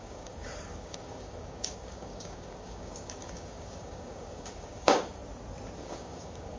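Room tone with a few faint clicks and one short, sharp knock about four and a half seconds in.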